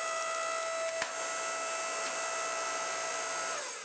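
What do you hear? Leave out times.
Electric log splitter's motor and hydraulic pump running with a steady whine as the wedge works on a shoe.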